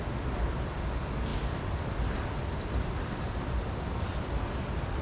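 Shopping-mall interior ambience: a steady low rumble under an even wash of noise, with no distinct event standing out.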